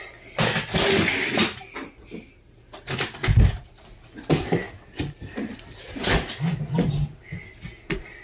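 Scuffling and rustling of people moving about close to the microphone, with scattered knocks and a heavy thump about three seconds in.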